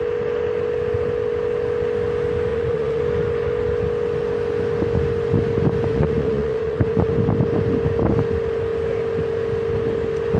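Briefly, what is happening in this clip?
Electric kick scooter hub motor whining as it speeds up.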